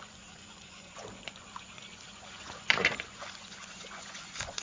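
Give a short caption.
Scattered light knocks and small water sounds aboard a bass boat.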